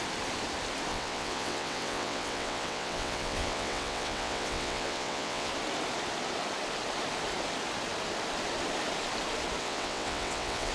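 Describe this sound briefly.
Fast mountain river rushing: a steady, even sound of flowing water.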